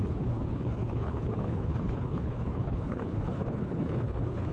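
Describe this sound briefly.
Race car's engine running at a steady speed, heard from an onboard camera with heavy wind buffeting the microphone.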